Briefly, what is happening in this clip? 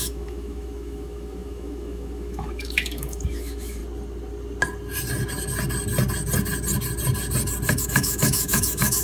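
Knife blade in CPM 3V steel stroked back and forth on a Shapton Pro sharpening stone: a steady run of scraping strokes.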